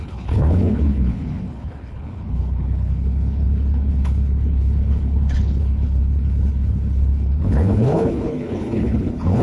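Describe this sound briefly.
Porsche Boxster 981 3.4-litre flat-six through a Topspeed Performance titanium exhaust.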